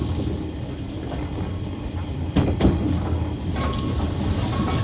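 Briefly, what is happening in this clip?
A JR 115-series electric train running, heard from the front cab.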